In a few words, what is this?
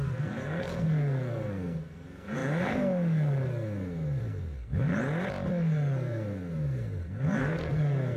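car engine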